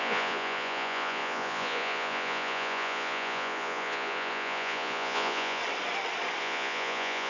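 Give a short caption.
Heavy rain pouring onto a paved street, with rainwater running across the road surface: a steady, even hiss.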